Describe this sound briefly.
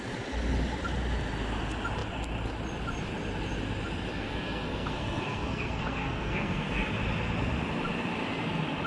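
Road traffic at a city junction: a city bus drives off and other vehicles run past.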